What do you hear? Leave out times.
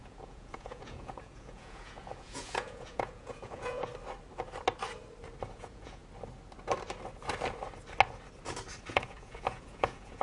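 Small screwdriver turning a screw into a thin metal bracket.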